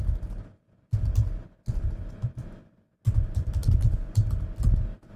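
Typing on a computer keyboard: three runs of rapid key clicks separated by short pauses.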